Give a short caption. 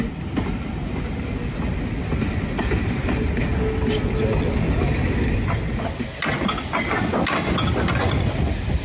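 Steam train of goods wagons rolling slowly past, wheels and buffers clanking over the rail joints and pointwork with a steady rumble.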